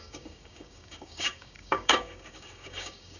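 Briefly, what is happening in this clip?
A metal belt pulley being twisted and pushed by hand onto an engine crankshaft: irregular metal-on-metal scraping and clicking, with a few sharper knocks. The pulley is binding on the shaft and won't slide further on.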